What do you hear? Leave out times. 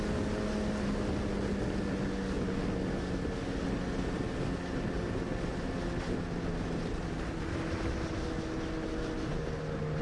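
Motorcycle engine running at steady cruising speed, with wind rushing over the microphone. The engine note holds one pitch.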